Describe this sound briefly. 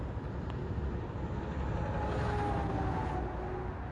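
A vehicle passing on the highway.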